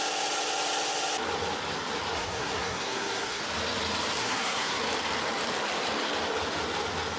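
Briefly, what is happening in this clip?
Small electric motors of a motorized brick-built model train whirring as it runs on plastic track.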